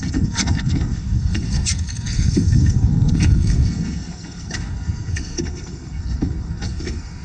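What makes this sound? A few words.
boat motor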